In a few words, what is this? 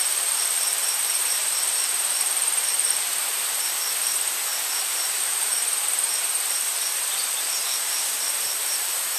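insects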